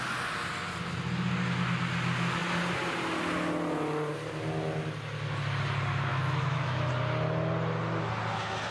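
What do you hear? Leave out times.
Several cars driving hard through a bend one after another, their engines revving up and down with the gear changes as they brake and accelerate. At times two engines overlap.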